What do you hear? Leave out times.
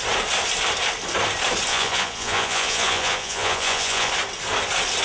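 Water dripping and splashing from wet skeins of yarn lifted on a stick over a hot vat: a dense, irregular patter.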